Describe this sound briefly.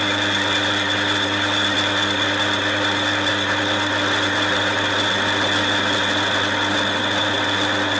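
Metal lathe running with its cutting tool facing a cast-iron brake disc on the faceplate: a steady hum with a constant high whine over the noise of the cut.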